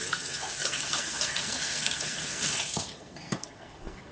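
Kitchen faucet running into a stainless steel sink while hands are rinsed under it. The tap is shut off about three seconds in, followed by a single light knock.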